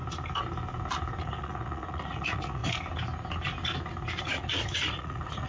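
Ping pong ball tapped against a table tennis paddle in weightlessness, giving about eight light, sharp clicks at irregular intervals, the loudest near the end. A steady hum from the space station cabin runs underneath.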